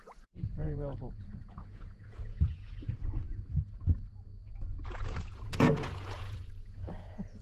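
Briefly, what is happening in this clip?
A small barramundi splashing hard at the water's surface as it is let go beside the boat.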